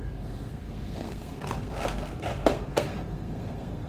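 Handling noise in a wooden drawer: a few light knocks and clicks with some rustling as pouches and boxes are shifted into place, the sharpest knock about two and a half seconds in, over a low steady hum.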